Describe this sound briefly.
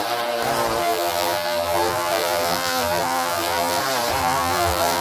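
Several motorcycle engines revving together inside a steel-mesh globe of death, their pitch rising and falling over and over as the riders circle the sphere.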